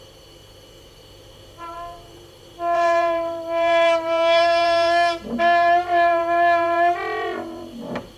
Mladinska, Maribor, Slovenia - late night creaky lullaby for cricket/23
cricket is quieter this year ... night walker outside, fridge inside